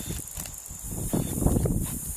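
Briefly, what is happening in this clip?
Chain-link fence wire being handled and pulled by hand, rattling and scraping, with scattered clicks and knocks and rustling grass.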